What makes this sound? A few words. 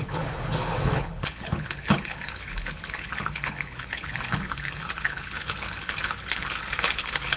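frying egg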